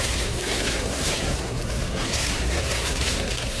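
Release liner being peeled off the pressure-sensitive adhesive of a self-adhered TPO roofing membrane, giving an irregular crackling, papery ripping, over steady background noise.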